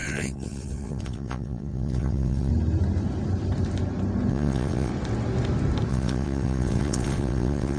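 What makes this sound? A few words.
car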